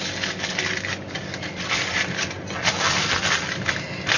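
Aluminium foil crinkling and rustling as hands press and smooth it down around the rim of a paper cup, in irregular short crackles.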